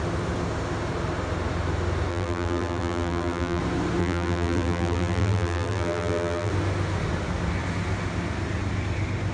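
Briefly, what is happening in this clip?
Metro-North GE P32AC-DM diesel locomotive running close by at low speed.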